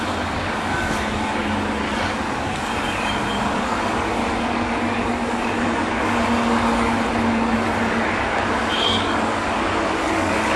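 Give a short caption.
Steady, even rumble of vehicles: road traffic mixed with a train running away into the distance. A few brief, faint high chirps sound over it.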